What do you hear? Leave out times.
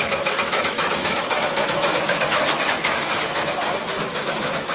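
Gauge 1 live-steam model locomotive running with a train on the track, giving a rapid, even, machine-like patter of exhaust beats and running noise.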